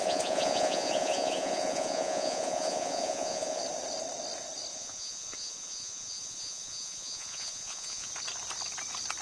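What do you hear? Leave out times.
Crickets chirping in a steady, even, rapid rhythm.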